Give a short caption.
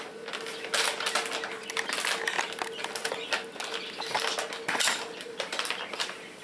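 Plastic dry-food bag crinkling and rustling as it is torn open and handled by hand, in a dense run of irregular crackles. A steady faint hum runs underneath.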